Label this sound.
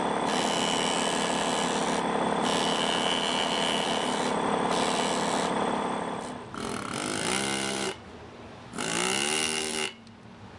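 pneumatic chisel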